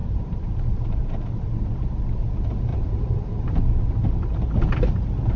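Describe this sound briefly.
Road noise inside a Kia Ray's cabin while it drives along a dirt track: a steady low rumble of engine and tyres.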